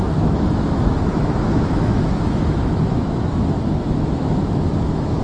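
Ocean surf breaking and washing ashore, with steady wind noise on the microphone.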